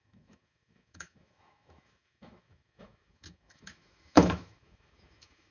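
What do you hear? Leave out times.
Light metal clicks of snap-ring pliers working the retaining clip on the back of a brass lock cylinder.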